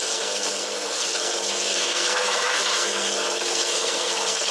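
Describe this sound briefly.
Currys CDWTT10 dishwasher running.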